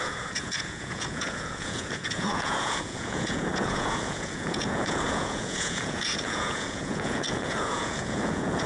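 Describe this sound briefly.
Cross-country skis sliding in a groomed classic track, with repeated scraping bursts from strides and pole plants, over wind noise on the microphone.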